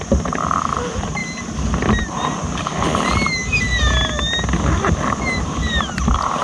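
Birds calling: a run of short whistled notes that slide up and down in pitch, over a low rumble and a few light knocks.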